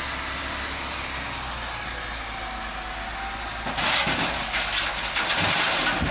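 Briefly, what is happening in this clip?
A wheel loader's diesel engine rising and falling in pitch as it works, over a steady low diesel idle from the waiting dump truck.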